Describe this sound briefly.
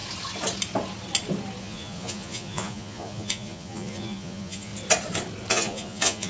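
Metal kitchen tongs clicking and knocking against a stone-coated frying pan as chicken drumsticks are turned, over a faint sizzle of the chicken cooking in its juices. The clicks come irregularly.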